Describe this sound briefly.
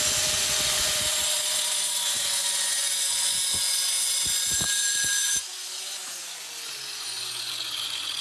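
Angle grinder with a diamond disc chamfering the cut edge of a riven concrete slab.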